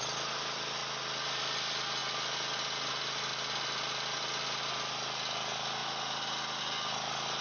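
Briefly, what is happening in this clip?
The 747cc Kohler V-twin engine of a 2016 Bad Boy ZT Elite zero-turn mower, running steadily and loudly just after starting on fresh oil.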